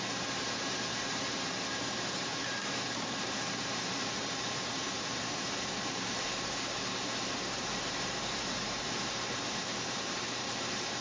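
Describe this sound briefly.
Kuraki KV-1000 vertical machining center running under power.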